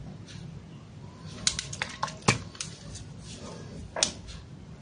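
Handling noise from a plastic spray bottle in its shrink-wrap being turned over in the hands: a few light, scattered clicks and crinkles.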